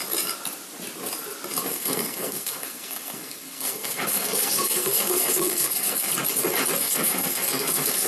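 Wire whisk beating a runny batter in a glass bowl: a fast, steady patter of strokes against the bowl, getting louder about three and a half seconds in.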